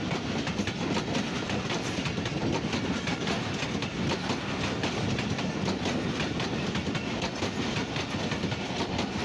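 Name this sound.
train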